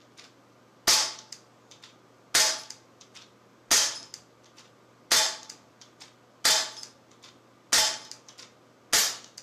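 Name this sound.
air pistol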